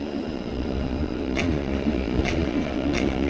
Sound effects > Vehicles
Sound recording of a tram passing by. While moving the tram travels over a unsmooth surface causing an audible thump multiple times. Recording done in Hervanta, Finland near the tram line. Sound recorded with OnePlus 13 phone. Sound was recorded to be used as data for a binary sound classifier (classifying between a tram and a car).
Finland, Public-transport, Tram